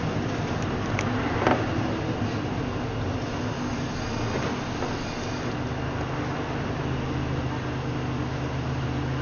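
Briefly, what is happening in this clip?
City bus engine running with road noise, heard from inside the bus, with a few short rattles.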